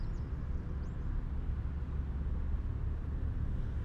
Vilvorde, Belgique - Highway overpass
The famous highway overpass called 'viaduc de Vilvorde' or 'viaduct van vilvoorde'. Recorded below the bridge, it's a very-very-very depressive place, especially by winter.